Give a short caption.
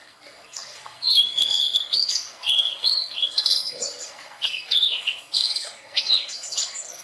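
A tledekan songbird singing in lively bursts of rapid, varied high chirps and twitters.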